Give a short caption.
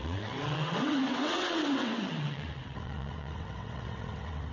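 A Kawasaki Z800's 806cc inline four-cylinder engine is revved while the bike stands still, in short throttle blips. Each blip climbs in pitch and falls back to idle, some coming as quick doubles.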